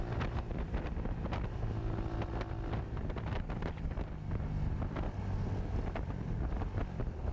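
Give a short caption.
Motorcycle engine running under way.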